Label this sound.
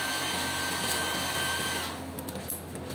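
fiber connector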